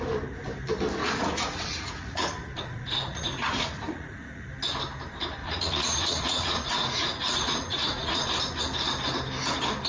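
Rapid metallic clicking from a ratchet wrench working a bolt and washer at the end of a skateboard rail pipe, in irregular runs that are busiest a little past the middle. A faint steady hum runs underneath.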